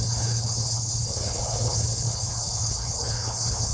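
Insects chirping in a steady high-pitched chorus outdoors in a summer field, with a steady low hum underneath.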